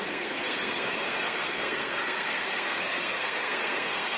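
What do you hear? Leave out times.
Freight train hopper cars rolling past on steel wheels and rail: a steady, dense rumble and rattle of the passing cars, with a faint steady high-pitched ringing running through it.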